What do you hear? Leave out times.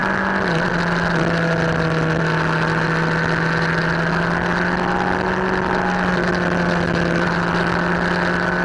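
Motorcycle engine running under way with wind rush on the microphone. The engine note holds low.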